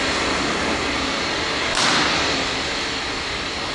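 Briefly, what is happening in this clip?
A whip cracking as lashes are laid on.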